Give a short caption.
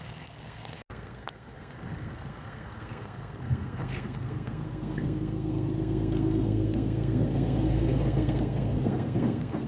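A motor running, with steady low pitches.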